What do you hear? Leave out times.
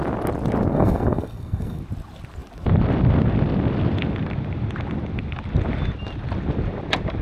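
Strong wind buffeting the microphone over choppy water splashing against a moving kayak's hull, in a storm. Scattered sharp ticks, like raindrops striking the camera, run through it.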